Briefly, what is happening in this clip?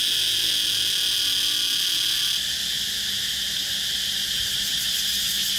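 Cicada calling.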